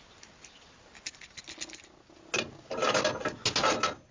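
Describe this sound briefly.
Small metal parts clinking and clicking as washers, a spring and nuts are handled and threaded onto a threaded steel rod, with a repeating low pulsing sound in the background during the first part.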